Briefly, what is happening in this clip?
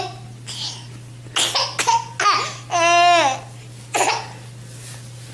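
A baby laughing and babbling in short repeated bursts, some rising and falling into high squeals, over a faint steady low hum.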